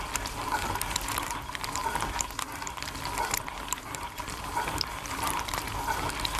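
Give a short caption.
Dishwasher running, heard from inside the wash tub: water spraying and splashing steadily, with a constant hum underneath.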